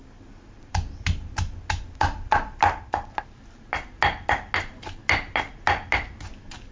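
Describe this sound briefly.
Pestle pounding coriander root and garlic in a mortar for a seafood dipping sauce.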